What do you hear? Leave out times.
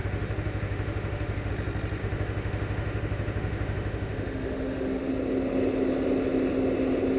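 CFR class 64 diesel-electric locomotive idling with its train standing, a steady engine hum.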